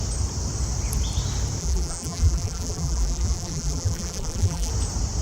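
Outdoor ambience: a steady high drone of insects over a low rumble, with a few faint, short bird chirps.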